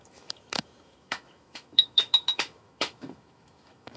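Irregular sharp ticks and clicks from a glass beaker of solution sitting on a hot electric coil hotplate, with a quick run of four high, ringing glassy clinks about two seconds in.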